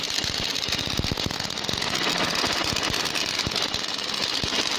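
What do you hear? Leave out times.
Automatic saddle-type MIG welding machine on a small pipe-nipple joint.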